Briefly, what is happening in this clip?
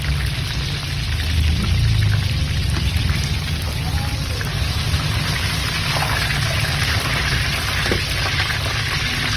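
Breaded squid rings deep-frying in hot oil: a steady sizzle of bubbling oil.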